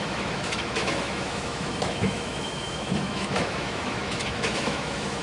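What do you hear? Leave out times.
Automatic screen printing press running steadily.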